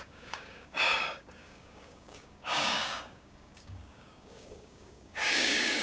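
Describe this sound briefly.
A man's sharp, hissing breaths through the mouth while reeling from the burn of a very hot chili pepper.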